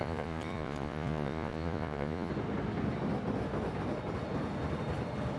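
New Jersey Transit push-pull commuter train of single-level coaches rolling steadily past, with a few faint wheel clicks about a second in. Its ALP-45DP locomotive, pushing at the rear, comes by near the end.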